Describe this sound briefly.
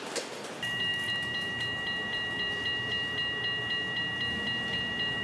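Trams running on street rails.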